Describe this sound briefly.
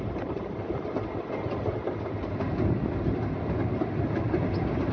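Quarry Hunslet narrow-gauge steam locomotive and its coach on the move, heard from right behind the tender: a steady running noise with the wheels clattering over the track.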